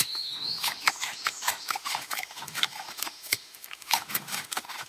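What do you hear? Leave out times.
Giant panda biting and chewing a raw carrot.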